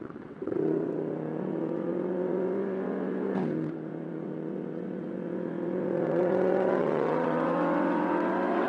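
Kawasaki Ninja 650R's parallel-twin engine pulling away and accelerating, the revs climbing, dropping at a gear change about three seconds in, then climbing more slowly again with another shift near the end.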